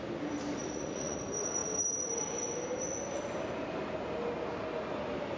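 Metro train running at the station platform with a steady rumble. A motor whine slowly rises in pitch, and high-pitched wheel squeal comes in about half a second in and again near the end.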